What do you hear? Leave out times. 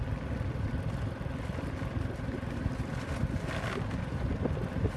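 Motorbike engine running steadily as the bike rides along a dirt track, with wind on the microphone and a few brief knocks.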